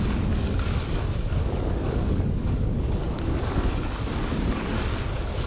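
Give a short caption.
Wind rushing over the microphone during a fast downhill run, with the hiss and scrape of edges sliding and carving on packed groomed snow that swell and fade with each turn.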